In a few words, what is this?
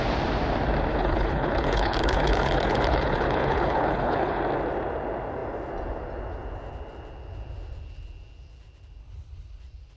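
rocket engine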